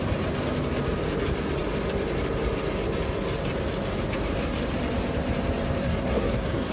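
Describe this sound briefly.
Paper-mill rewinder and its electric drive motors running: a steady, loud rushing noise with a low hum under it, unchanging throughout.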